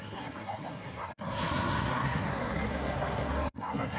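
Steady low engine rumble and road noise of a moving road vehicle, louder for about two seconds between two abrupt edits, after a quieter stretch of street ambience with faint voices.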